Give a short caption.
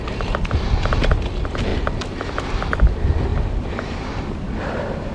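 Wind buffeting the microphone of a bicycle-mounted action camera while riding, a low rumble that surges and eases several times, with tyre noise and small clicks and rattles from the bike rolling over a rough dirt surface.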